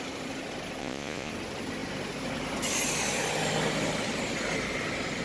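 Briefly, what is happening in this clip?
Steady street traffic noise with engines running.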